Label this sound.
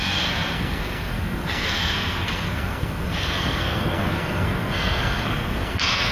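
breathing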